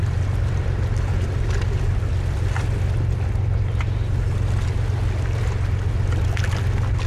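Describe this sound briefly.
Harbour ambience: a steady low rumble with scattered faint ticks over it.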